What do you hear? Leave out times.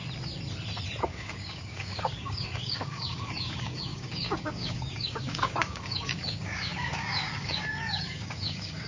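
Small backyard flock of chickens clucking as they feed, with a few short calls.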